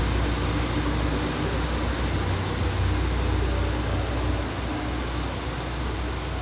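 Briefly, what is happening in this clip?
HOT7000-series diesel railcar idling with a steady low engine hum.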